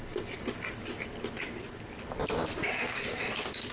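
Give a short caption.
Close-up chewing and biting of breaded chicken nuggets, with many small wet clicks and crackles of eating and light taps on a plate.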